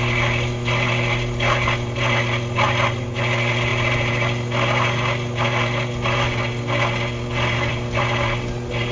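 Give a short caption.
Sherline mini lathe running with a steady motor hum while a cutoff tool is fed in by hand to part off a washer, making a quick, irregular scraping and clicking chatter over the hum.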